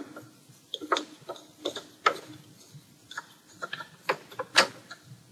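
A hand screwdriver driving in the screws that hold a new lamp module in a projector. Faint, irregular light clicks, about two or three a second.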